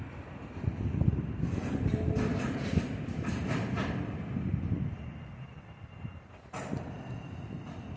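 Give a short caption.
Freight cars rolling slowly past on rails: a low, uneven rumble of wheels.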